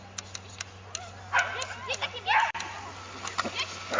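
Dog giving high-pitched yips and barks, a cluster of them in the middle and one more near the end. A run of sharp clicks comes in the first second, over a low steady hum.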